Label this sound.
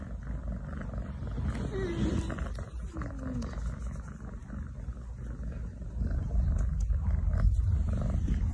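cat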